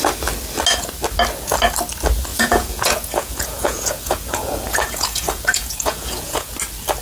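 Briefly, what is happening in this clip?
Close-miked chewing and wet mouth clicks of someone eating rice cake dumpling soup from a wooden spoon.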